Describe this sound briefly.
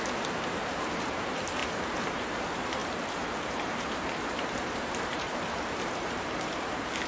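Steady rain.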